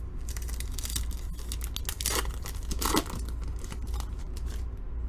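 Crinkly wrapper of a baseball card pack being torn open and crumpled by hand, in several short crackling rips, the loudest about a second, two and three seconds in.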